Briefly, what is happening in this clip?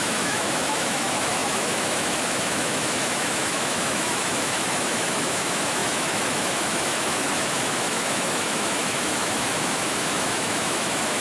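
Floodwater pouring over a lake's overflow weir and churning below it: a loud, steady rush of turbulent water in full flood.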